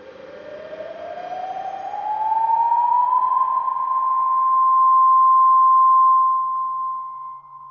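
A siren-like tone rising steadily in pitch over about four seconds, then holding one steady pitch and swelling before fading near the end.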